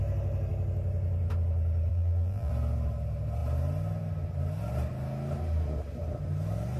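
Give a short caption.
Exhaust of a Chevrolet Tahoe's 5.3-litre V8, heard at the tailpipe.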